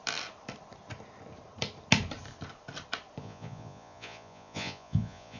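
K'nex plastic rods and connectors clicking and tapping as they are snapped together and handled on a wooden tabletop: faint, scattered clicks, the loudest about one and a half seconds in.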